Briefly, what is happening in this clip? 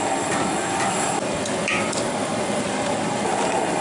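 Noodles stir-frying in a large steel wok: a steady sizzle, with chopsticks and a horseshoe crab shell scraping and tossing the noodles against the metal.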